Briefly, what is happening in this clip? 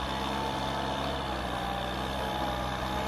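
Kubota M9540 tractor's four-cylinder diesel engine running steadily while the tractor works, with a high whine over the engine drone that wavers slightly in pitch.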